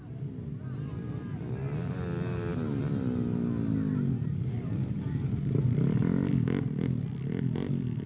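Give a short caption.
Motocross dirt bikes racing past close by, their engines revving up and down as they take a bend.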